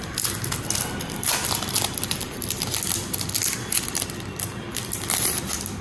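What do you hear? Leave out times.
Trading card pack and cards being handled by hand.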